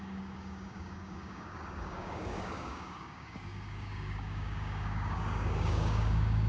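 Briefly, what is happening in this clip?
Semi trucks driving past one after another, their engine and tyre noise swelling and fading with each pass.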